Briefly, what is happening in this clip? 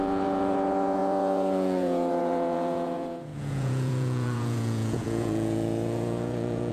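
Sports car engines accelerating and revving as cars drive past, the pitch climbing and dropping several times.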